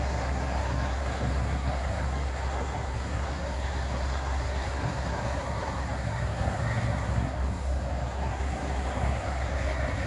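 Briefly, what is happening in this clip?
Asphalt cold-milling machine chewing up the road surface, a steady heavy diesel machinery drone mixed with the engines of the trucks and other road-work vehicles working with it.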